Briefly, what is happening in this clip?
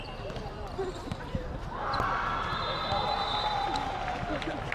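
A basketball bouncing on an outdoor hard court, with a few sharp knocks.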